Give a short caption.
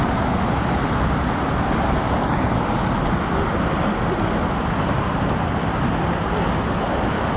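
Steady, even wash of distant highway traffic noise from the Don Valley Parkway and Bayview Extension in the valley below.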